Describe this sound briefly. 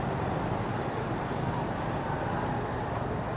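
Steady road noise of a motorbike riding through dense city scooter traffic.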